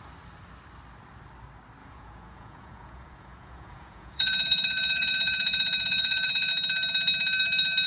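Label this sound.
crossing bell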